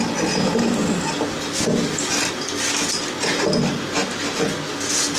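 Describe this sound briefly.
A wooden board of a cheese press rubbing and scraping against the press's stainless-steel guide posts as it is fitted down over them, with short squeaks and a couple of sharp knocks.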